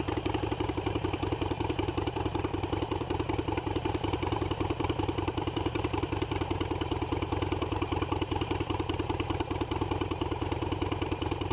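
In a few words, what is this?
motorcycle engine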